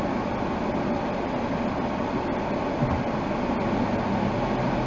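Steady low-pitched vehicle noise from a car waiting at an intersection, picked up by a dashcam inside the car, with cross traffic passing. There is a brief low thump about three seconds in.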